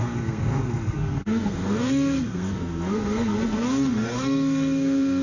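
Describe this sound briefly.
Two-stroke mountain snowmobile engine under throttle.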